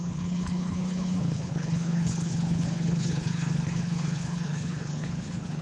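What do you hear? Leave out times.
A motor engine running steadily with a low hum, its pitch shifting slightly a couple of times, and a few faint clicks over it.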